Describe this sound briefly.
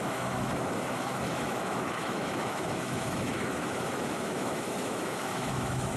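Westland Sea King Mk5 helicopter running on the ground with rotors turning: the steady whine of its twin Rolls-Royce Gnome turboshaft engines over the throb of the main rotor, while it taxis.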